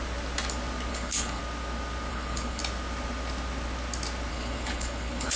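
A few faint, scattered computer mouse clicks, the loudest about 1.1 s in, over a low steady hum.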